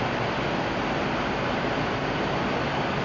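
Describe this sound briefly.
Dozens of small square cooling fans running together, a steady, even rush of air.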